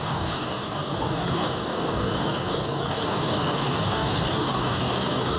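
Metal spatulas scraping and clattering on a large flat griddle (tawa) as a heap of fried rice is tossed and stir-fried, a steady rattling scrape with the hiss of frying.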